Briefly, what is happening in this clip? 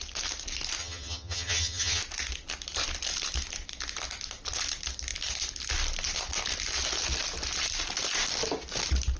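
Clear plastic wrapper on a trading-card box being torn open and crumpled, making a dense, irregular crackling with a few sharper snaps.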